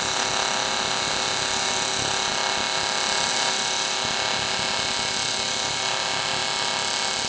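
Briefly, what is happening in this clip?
Aluminium TIG welding arc run on AC at a low 35 Hz AC frequency.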